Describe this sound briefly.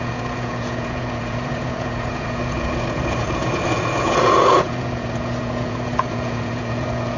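Millrite milling machine's spindle running steadily while a center drill bores holes through 1/8-inch steel angle iron.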